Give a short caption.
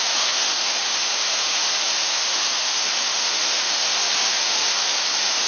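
Garden hose spray nozzle sending a steady jet of water onto a gravelly green-roof growing medium of crushed brick and volcanic rock, flooding it.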